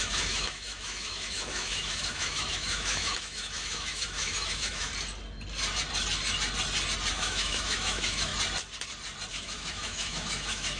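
Coffee beans tumbling in a hand-turned mesh drum roaster over a portable gas burner, with a steady hiss and scattered small clicks.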